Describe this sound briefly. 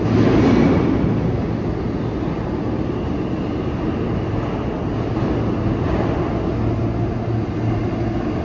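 New York City subway train in the station.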